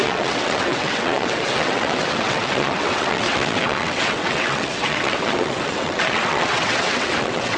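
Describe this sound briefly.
Steady rushing noise of wind buffeting the microphone of a camera mounted outside a Ford Bronco, mixed with its tyres churning through shallow creek water.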